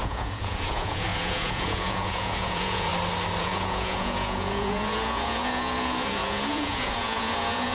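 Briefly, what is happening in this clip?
Opel Kadett GT/E race car's four-cylinder engine heard from inside the cockpit under hard acceleration, its pitch climbing through each gear and dropping back at the gear changes several times.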